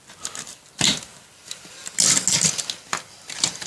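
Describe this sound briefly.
Handling noise.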